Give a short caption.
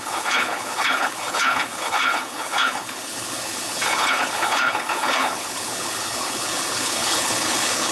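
Gas burner running steadily under a frying pan of bacon, onion and mushrooms, with the food sizzling.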